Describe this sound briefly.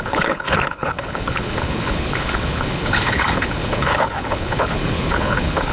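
Fire engine running with a steady high whine, under the knocks and rustles of a firefighter pulling supply hose off the hose bed.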